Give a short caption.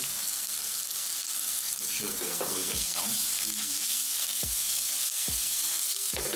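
Sliced red onions sizzling steadily in oil in a frying pan on a gas burner.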